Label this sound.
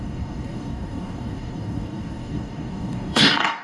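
rifle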